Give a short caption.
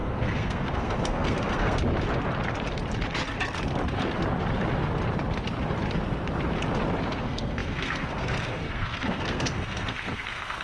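Mountain bike descending a loose, rocky trail: the tyres crunch over gravel and stones, with frequent sharp clicks and knocks of the bike rattling over rocks, over a constant low rumble of wind on the microphone.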